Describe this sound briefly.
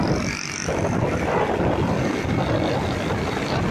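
Small motorcycle engine running steadily under way, with wind rushing over the microphone.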